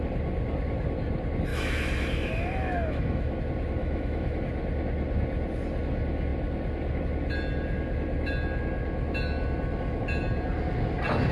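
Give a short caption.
Steady rumble of an E329 electric locomotive moving on a roundhouse turntable.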